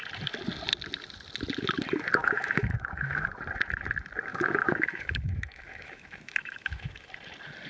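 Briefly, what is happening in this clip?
Muffled underwater water noise heard through a camera held below the surface: uneven gurgling and rumbling with many scattered clicks.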